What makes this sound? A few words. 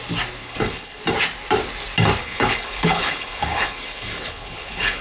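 stir-frying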